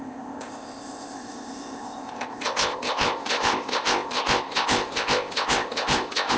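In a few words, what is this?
power hammer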